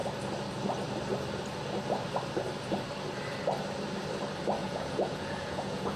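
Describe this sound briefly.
Aquarium water bubbling and trickling, with short, irregular bubble plops over a steady low hum.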